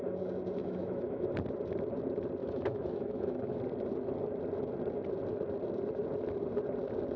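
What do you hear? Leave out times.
Steady muffled rushing of wind and road noise on a camera riding along with road cyclists at speed, with a few faint clicks from the bike now and then.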